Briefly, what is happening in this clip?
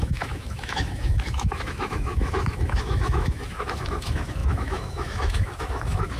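A dog panting steadily while walking, with footsteps on a dirt lane and an uneven low rumble on the microphone.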